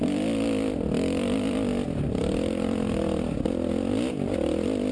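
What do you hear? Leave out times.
2006 Honda CRF450R's single-cylinder four-stroke engine pulling hard uphill, its revs rising and falling constantly with the throttle, heard close up from on the bike. Knocks and clatter from the rocky trail run through it.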